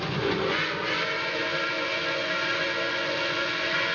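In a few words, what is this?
steam locomotive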